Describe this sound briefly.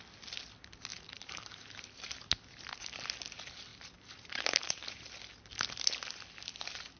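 Clear, bead-filled slime squeezed, kneaded and pressed flat by hand, giving a dense, irregular run of sharp crackles and bubble pops.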